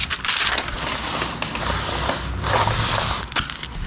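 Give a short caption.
Duct tape ripping off the roll in a quick rattle and paper crinkling, with scattered sharp clicks and rustles, as a paper backing is taped into the broken section of a fiberglass car lip.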